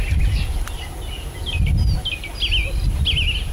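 Birds calling: a run of short, repeated chirping notes that wobble up and down in pitch, coming faster and clearer in the second half. Under them, a low, uneven rumble that swells loudest about one and a half seconds in.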